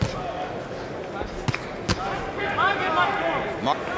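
Sharp thuds of boxing-glove punches landing, four separate hits, two of them in quick succession near the middle, over arena crowd noise.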